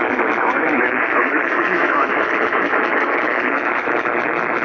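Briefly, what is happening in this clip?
Sangean CL-100 radio on AM 840 kHz playing a weak, barely received station: heavy static hiss fills the sound, with a broadcast voice faint beneath it.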